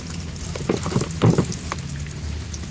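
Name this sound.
water splashing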